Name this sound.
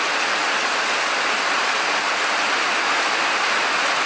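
rain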